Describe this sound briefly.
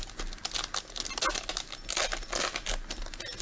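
Foil wrapper of a Weiss Schwarz booster pack being crinkled and torn open by hand.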